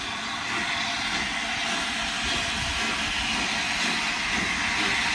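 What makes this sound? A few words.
steam locomotive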